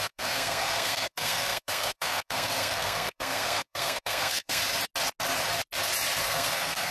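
Chicken rolls sizzling as they fry in a pan, with a louder spurt of sizzling about halfway through and another a little later. The sound drops out for an instant about a dozen times.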